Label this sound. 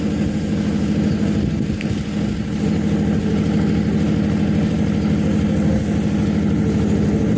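engine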